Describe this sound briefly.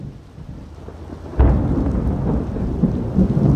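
A thunderstorm.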